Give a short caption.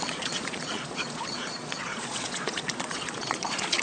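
Mute swans feeding at close range: faint, quick clicking and nibbling of their bills at food on the ground.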